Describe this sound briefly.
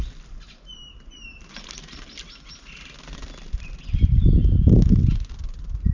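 Birds at a bird table chirping and giving short whistled calls.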